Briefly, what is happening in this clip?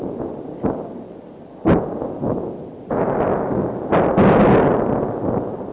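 A series of explosions at uneven intervals: several short, sharp bangs.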